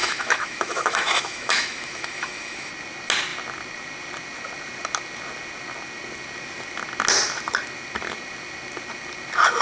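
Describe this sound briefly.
Hard plastic Lego Bionicle pieces clicking and clattering on a wooden table as they are handled, set down and snapped together. The clicks and short rattles come at irregular intervals over a faint steady hum.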